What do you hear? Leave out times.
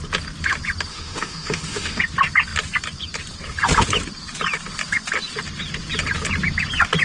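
A flock of 44-day-old Cornish Cross broiler chickens clucking continually in short, overlapping calls.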